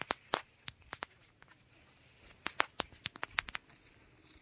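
A person walking a narrow dirt footpath through tall grass: irregular sharp ticks and light rustling, in clusters near the start and again in the middle, with quieter gaps between.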